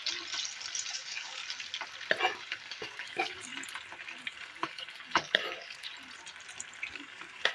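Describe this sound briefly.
Potato snack pieces deep-frying in hot oil in a pan.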